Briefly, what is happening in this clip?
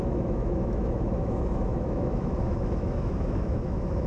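A vehicle engine running steadily, with wind buffeting the microphone.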